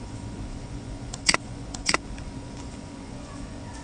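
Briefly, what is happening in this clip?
Computer mouse clicking.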